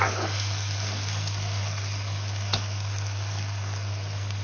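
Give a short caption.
Lamb liver with onion and tomato sizzling steadily in oil in a frying pan.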